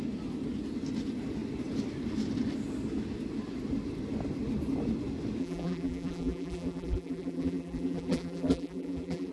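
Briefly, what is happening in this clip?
Train running on the track.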